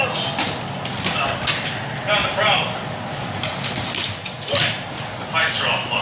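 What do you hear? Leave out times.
Scuffling and sharp scratching clicks as a small dog paws and scrabbles at a person during rough play.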